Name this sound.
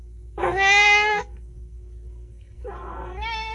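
cat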